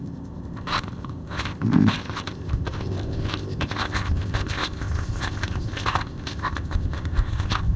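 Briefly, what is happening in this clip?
Fingers rummaging through a clear plastic compartment tackle box, small lead split-shot sinkers and metal tackle clicking and rattling against the plastic.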